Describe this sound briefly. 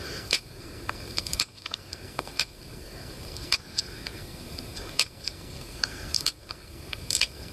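Flint arrowhead being pressure-flaked with an antler tine.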